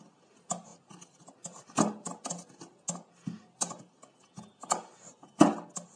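Wooden muddler pounding and pressing lemon pieces, mint and sugar syrup in a drinking glass: irregular knocks of wood against the glass, about two a second, the loudest about one and a half seconds in and near the end.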